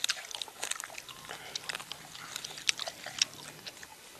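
People chewing and biting into fire-roasted chicken: irregular small wet clicks and smacks of mouths and tearing meat.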